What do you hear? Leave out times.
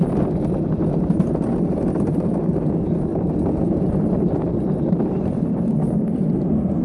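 Luge cart's wheels rolling fast on an asphalt track.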